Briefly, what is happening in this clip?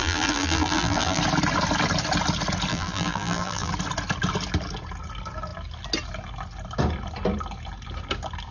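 Tamarind water poured from a saucepan through a mesh strainer into a pitcher. The pour starts suddenly and loudly.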